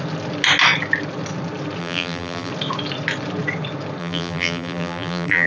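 Butter sizzling and bubbling in a hot frying pan for a tadka, with scattered small pops. It flares up about half a second in as ginger slices go into the hot butter, and again near the end as cumin seeds are added.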